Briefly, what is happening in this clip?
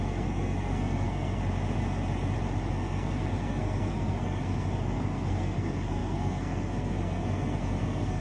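Log truck's diesel engine running steadily, powering the hydraulics of its truck-mounted knuckle-boom log loader as the crane handles logs.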